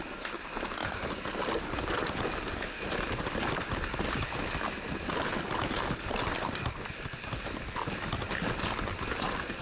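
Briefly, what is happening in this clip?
Mountain bike rattling and clicking over a rough, rocky trail.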